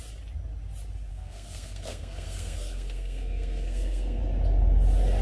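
A car passing on the road: a deep rumble that builds to its loudest about five seconds in, then starts to fade.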